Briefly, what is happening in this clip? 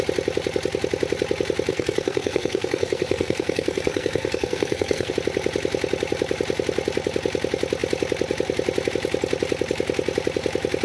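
Old 25 hp Petter diesel engine running steadily with a rapid, even beat while driving a flat belt to a water pump.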